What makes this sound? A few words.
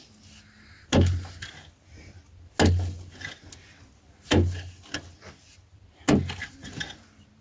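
impacts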